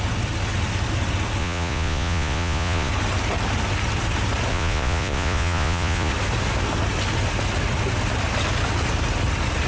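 Steady rain falling, an even hiss over a low steady rumble; it cuts off suddenly near the end.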